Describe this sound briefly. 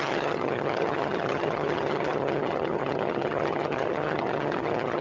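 Steady wind rush on the microphone of a moving motorcycle, with the bike's running and road noise underneath.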